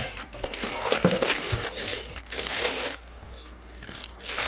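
Clear plastic wrapping crinkling as a wrapped saucepan is handled and lifted out of a cardboard box, with rustling from the box. The rustling goes in uneven bursts, pauses about three seconds in, and picks up again near the end.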